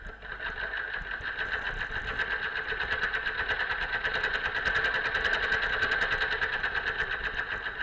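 Sewing machine running steadily at speed, a fast, even mechanical clatter that swells in the first second and then holds.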